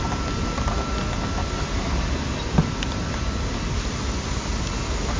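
Steady mechanical hum and rumble of workshop background noise, with a few light metallic clicks about halfway through and near the end as a screwdriver pries at the band clamp on an old CV-joint boot of a drive shaft.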